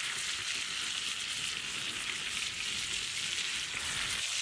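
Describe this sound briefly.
Chicken drumsticks sizzling as they shallow-fry in butter and oil in a wide metal pan: a steady, high hiss with fine spitting.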